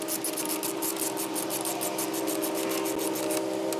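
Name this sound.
hand tools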